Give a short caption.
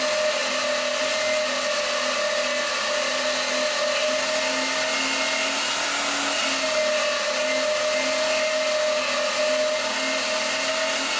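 Sunmile SMG33 electric meat grinder running steadily with a motor whine while grinding chunks of red meat pushed down its feed tube. The pitch dips slightly a few times.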